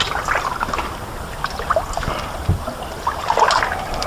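Light splashing and trickling of water, with scattered small clicks and knocks, as a hooked crappie is lifted out of the water beside the kayak.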